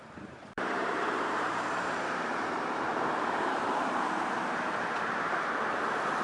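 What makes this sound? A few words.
road traffic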